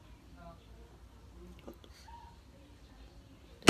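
A match struck once near the end: a short, sharp scratch that trails off briefly as it catches, over faint background voices.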